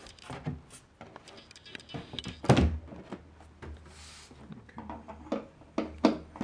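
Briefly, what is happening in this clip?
Handling noises as a trim strip is fitted to a wooden bed frame.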